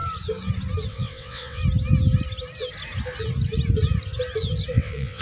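Many small birds chirping together in a busy, continuous chorus of short rising-and-falling calls. Gusts of wind buffet the microphone with low rumbles.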